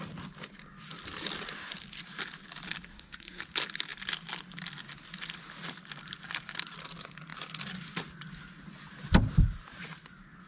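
Crinkling and rustling with many small scattered clicks, over a faint steady low hum, and one dull low thump about nine and a half seconds in.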